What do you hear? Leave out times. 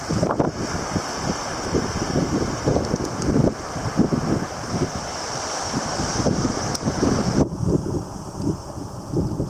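Strong wind buffeting the microphone in gusts over the steady wash of surf breaking on a sandy beach.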